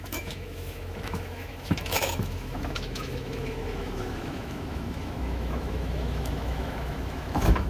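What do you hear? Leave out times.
Low steady engine hum with scattered knocks and bumps.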